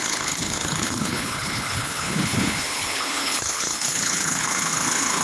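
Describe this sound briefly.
Corded electric demolition hammer running and chipping into the ground in long, steady stretches.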